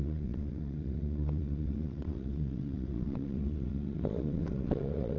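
Chairlift terminal machinery running: a steady low rumble and hum with scattered light clicks as the chair rolls through the station, and a rougher rolling noise joining about two-thirds of the way in.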